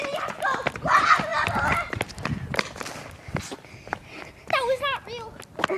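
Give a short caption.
Children's voices shouting and calling out, with short knocks and scuffs of feet running on asphalt.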